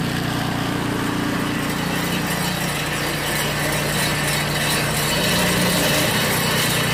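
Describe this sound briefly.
A few clicks.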